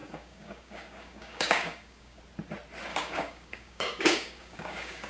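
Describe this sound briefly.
Cardboard box being cut open and handled: irregular scraping, tearing and rustling of cardboard and packing tape, with sharp clicks and knocks as the flaps are pulled open.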